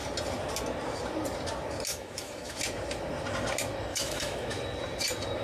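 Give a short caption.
Irregular sharp clicks and knocks of sheet-metal and plastic parts being handled as the carriage rail and print-head carriage of a Canon iP2770 inkjet printer are worked loose from its chassis.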